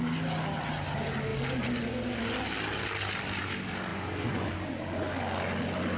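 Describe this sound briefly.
P-51 Mustang's Merlin V-12 engine droning as the fighter manoeuvres overhead, its pitch drifting slowly up and down as it banks and passes.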